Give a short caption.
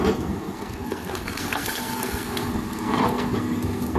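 CAT 320D hydraulic excavator's diesel engine running steadily under load while its bucket digs through soil, roots and brush. Frequent sharp cracks and snaps of breaking wood and knocks of the bucket are heard over the engine.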